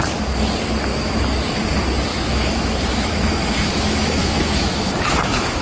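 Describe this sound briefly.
Outdoor ambience with insects chirring, a thin steady high tone, over a soft hiss.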